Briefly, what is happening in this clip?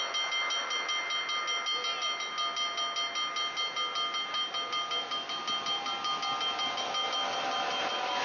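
Mechanical warning bells of an automatic half-barrier level crossing ringing in a fast, steady rhythm.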